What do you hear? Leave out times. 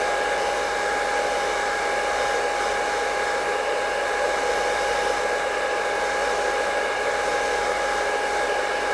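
Hair dryer running steadily: an even rush of blown air with a steady whine and a fainter overtone above it.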